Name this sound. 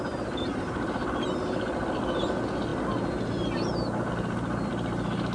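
engine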